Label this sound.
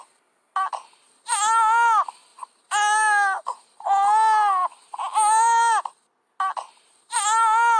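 baby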